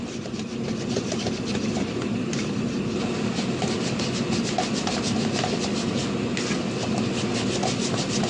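Hands kneading donut dough in a plastic bowl: dough rubbing and squishing against the bowl with many small irregular clicks, and a sharp knock just after the start. A steady low background hum runs underneath.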